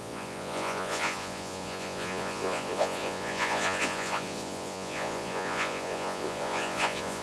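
Canoe paddle strokes in calm lake water: the blade dipping and pulling, with small irregular splashes and drips as the canoe glides.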